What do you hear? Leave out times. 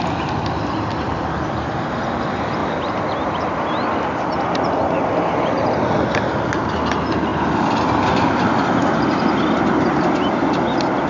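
Jet engine noise of an Airbus A330 on final approach: a steady rumble and whine that swells as the airliner comes closer.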